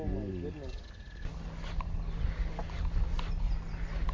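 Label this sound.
boat ambience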